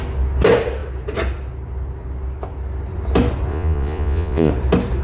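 Needle-nose pliers working a plastic wiring-harness clip loose: a handful of sharp clicks and knocks, the loudest about two thirds of a second in and again near the end, over a steady low hum.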